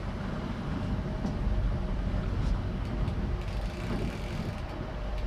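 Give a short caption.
Steady drone of a trolling boat's engine under way, mixed with low wind and water noise.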